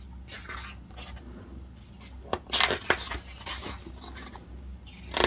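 Paper and card rustling and scraping as a large photo book is handled and opened, in a few short rustles: about half a second in, around two and a half seconds in, and near the end.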